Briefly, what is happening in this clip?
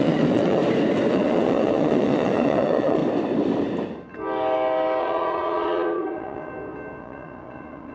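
A passenger train passing close by at speed.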